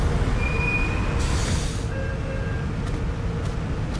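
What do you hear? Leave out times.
Underground train pulling into a platform and stopping: a steady low rumble under a falling whine of the slowing train and its brakes.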